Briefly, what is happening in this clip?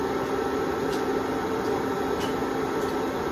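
Steady hum and whir of an induction cooktop's cooling fan as a pan of oil heats, with a few faint ticks.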